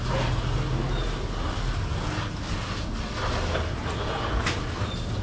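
Low, steady engine rumble of a vehicle running close by, with a sharp click about four and a half seconds in.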